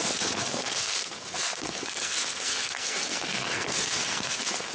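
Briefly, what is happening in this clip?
Footsteps pushing through dry leaf litter and woody undergrowth.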